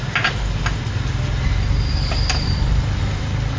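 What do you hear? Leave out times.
Scattered metallic clinks and taps as a socket on an extension bar is worked on the crankcase cover bolts of a Buffalo 6.5 engine, about ten over the stretch. A steady low rumble runs underneath.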